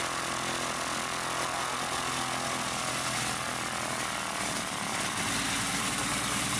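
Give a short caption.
Van's RV-10 light aircraft taxiing at low power.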